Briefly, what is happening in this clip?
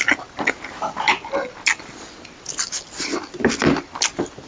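A man chewing a mouthful of spicy buffalo meat and rice eaten by hand, with many short wet clicks and smacks of the mouth.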